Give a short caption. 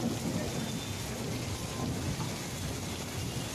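Heavy rain pouring steadily.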